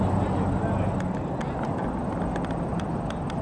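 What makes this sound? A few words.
vehicle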